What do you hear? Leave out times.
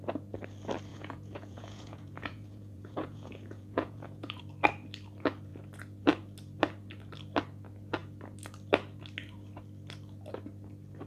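Close-miked eating with the mouth closed.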